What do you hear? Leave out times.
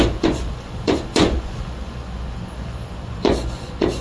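White chalk writing on a green chalkboard, a quick run of short taps and scratches, one per stroke of the letters.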